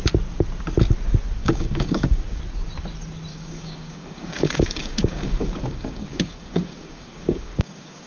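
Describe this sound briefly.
Irregular knocks and clatter of gear being handled aboard a Hobie Outback pedal kayak, over a low rumble.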